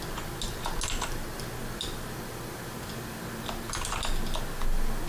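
Computer keyboard keys being pressed in short, scattered clicks, with a quicker run of presses about four seconds in.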